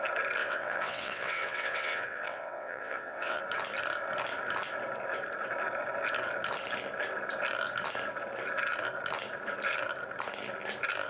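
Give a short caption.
Wooden balls rolling round a shallow wooden bowl.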